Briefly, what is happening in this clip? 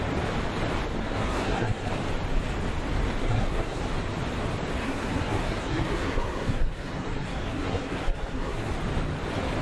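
Loud, steady rush of wind on the microphone mixed with waves and surf.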